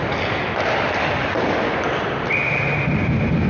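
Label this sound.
whistle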